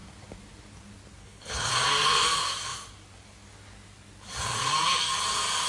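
A man snoring in his sleep: one long snore about every three seconds, one about one and a half seconds in and another starting near the end.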